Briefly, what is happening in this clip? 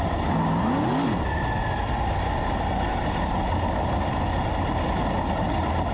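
On-board sound of a 410 sprint car's methanol-burning V8 engine running at a steady, even speed without revving up or down, loud and close from the cockpit.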